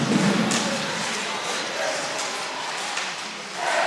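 Ice hockey arena sound during live play: a steady crowd hubbub with a few faint sharp clicks of sticks and puck on the ice. The crowd noise swells near the end.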